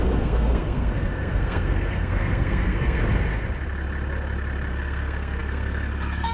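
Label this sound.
car engine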